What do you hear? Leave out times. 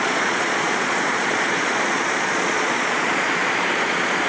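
Water pouring over a low dam spillway: a steady rushing hiss.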